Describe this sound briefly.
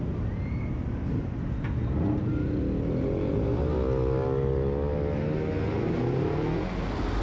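Busy city street traffic: motorbikes and cars running past.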